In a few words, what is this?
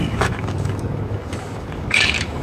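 power wrench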